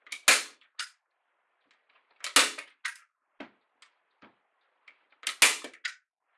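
Hand staple gun fired four times, driving staples through watercolour paper into a wooden frame: sharp snaps a couple of seconds apart, the first three each followed by a lighter click.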